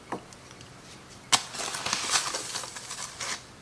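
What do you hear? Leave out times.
Measuring spoon scooping powdered milk from a plastic pouch and tipping it into a mixing bowl: stretches of rustling and scraping with a few sharp clicks of the spoon.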